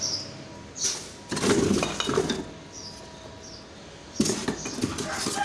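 Loose wooden slats knocking and clattering against one another as they are handled and dropped into a foam box, in three short bouts of knocks.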